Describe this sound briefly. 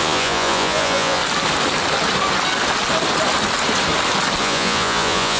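A downpour of hail and rain pelting a street and pavement. It makes a dense, steady hiss of countless impacts, with water running in the road.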